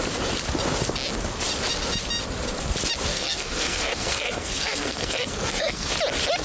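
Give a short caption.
Irregular crunching in snow.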